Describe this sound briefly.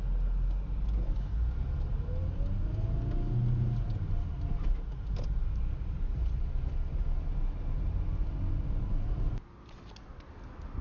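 Car cabin sound while driving: heavy, steady low rumble of engine and road.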